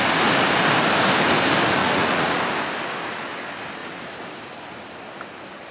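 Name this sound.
ocean waves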